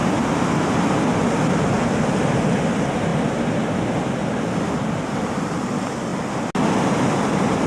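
Sea surf breaking and washing over volcanic shore rocks: a steady, loud rush of water, broken for an instant about six seconds in.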